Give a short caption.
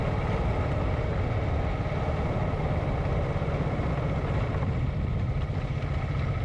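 Sport motorcycle riding at a steady cruising speed: an even engine and road rumble, heard through a helmet-mounted camera.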